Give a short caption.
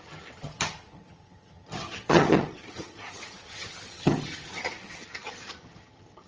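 Corrugated cardboard boxes scraping and rubbing against each other as an inner box is pulled out of a shipping box, with several sharp knocks of cardboard on cardboard and on the table.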